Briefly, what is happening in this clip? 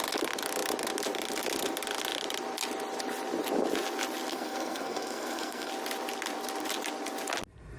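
Hot oil-bonded casting sand moulds being broken open after a metal pour: irregular crackling, clinks, rattles and scrapes of sand, metal and steel flasks, with the sand smoking and burning.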